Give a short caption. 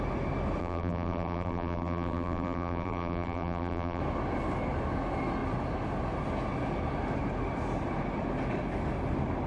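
Inside a Stockholm Metro C6 train car running at speed: the steady rumble of wheels on rails.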